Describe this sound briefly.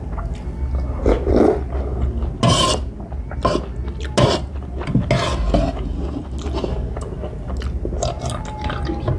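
Eating sounds: a plastic spoon clicking and scraping against a ceramic ramen bowl, with chewing and sips of broth between scoops. The clicks come irregularly, a few of them sharp and loud.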